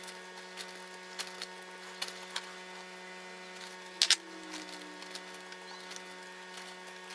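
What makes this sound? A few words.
food handling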